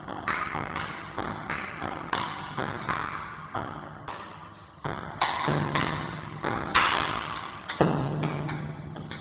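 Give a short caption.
Table tennis rallies: the ball clicking back and forth off the paddles and a Stiga table, each hit ringing on briefly in the hard-walled room. The rallies pause a few times between points.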